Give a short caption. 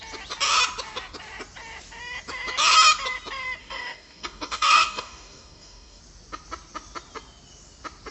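Junglefowl clucking.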